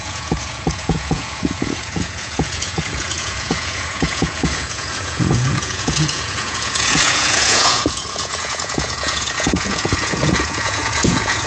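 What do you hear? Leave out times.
Battery-powered Thomas & Friends TrackMaster toy engines whirring along plastic track.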